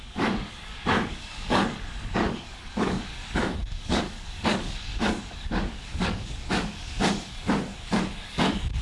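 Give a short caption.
GWR King class four-cylinder 4-6-0 steam locomotive No. 6023 King Edward II pulling away with a train.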